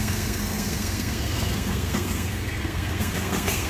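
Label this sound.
freight train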